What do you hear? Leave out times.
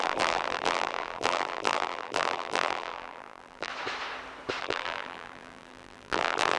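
Rapid strings of 9 mm pistol shots from a Smith & Wesson M&P9 Pro.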